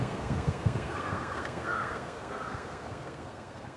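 A bird gives three short calls, a little over a second apart, over a low outdoor rumble with a few low thumps in the first second. Everything fades out toward the end.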